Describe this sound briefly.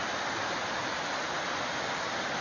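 Rain-swollen forest creek rushing and cascading over rocks, a steady full rush of white water.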